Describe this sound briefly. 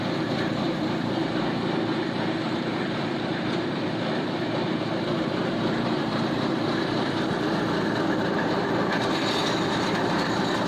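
Small petrol engine driving a mini compost shredder at a steady running speed, with its blades chopping green plant stalks fed into the hopper.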